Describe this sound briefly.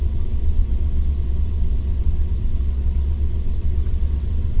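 Car driving: a steady low road and engine rumble.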